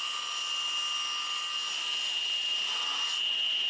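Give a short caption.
Table saw running with a steady high whine while the sled carries a small workpiece through the blade.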